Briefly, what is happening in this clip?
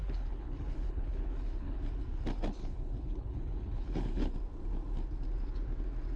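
Wind rushing over a cyclist's microphone mixed with street traffic during a bike ride, a steady low rumble.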